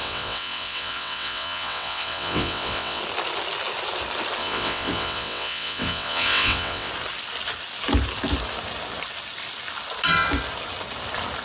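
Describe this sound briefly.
Chicken, vegetables and noodles sizzling steadily in a hot metal pan.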